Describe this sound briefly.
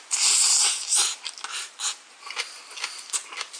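Close-miked chewing of a cabbage-kimchi wrap of white rice and Spam, with many sharp crisp crunches.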